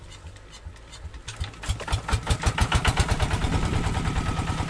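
Kubota NS80 single-cylinder diesel engine on an irrigation water pump catching and starting about a second in, then running with a rapid, regular firing beat.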